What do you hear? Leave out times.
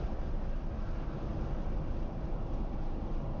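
Steady road and engine noise heard inside a car's cabin while driving at highway speed, with a couple of faint brief swells.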